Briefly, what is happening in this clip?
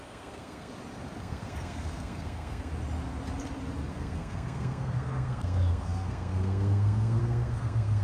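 Street traffic with a steady hum of road noise.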